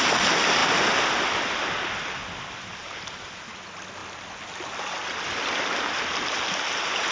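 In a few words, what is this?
ocean waves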